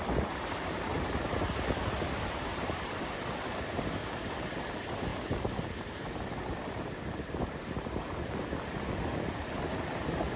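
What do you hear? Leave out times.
Ocean surf washing up the beach, a steady rushing wash, with wind buffeting the microphone in uneven low gusts.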